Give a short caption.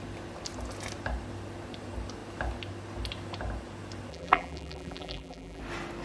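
Wooden spoon stirring thick, sticky jam in a pot: faint, irregular soft clicks and wet plops.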